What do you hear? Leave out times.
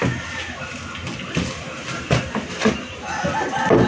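Clear plastic wrapped tightly around a bundle of folded laundry rustling and crinkling as it is pressed and handled.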